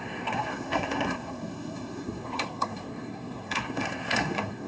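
VHS deck's mechanism clicking and clunking after its front-panel buttons are pressed: a string of sharp clicks over a faint low hum, the loudest near the end.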